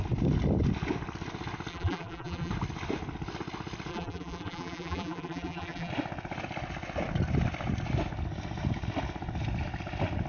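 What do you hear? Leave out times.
Wind buffeting the microphone in a low, uneven rumble, with irregular sloshing and squelching as hands grope through shallow muddy water.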